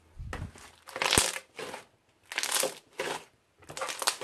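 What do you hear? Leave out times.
Crunchy slime with beads mixed in being squeezed and kneaded by hand, crackling and crunching.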